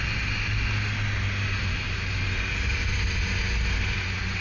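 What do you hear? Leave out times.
BMW S1000RR inline-four sport-bike engine running at a steady cruise, its pitch holding nearly level throughout.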